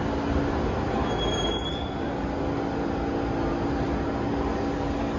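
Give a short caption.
New York City subway train running along the station platform: a steady noise of wheels and motors.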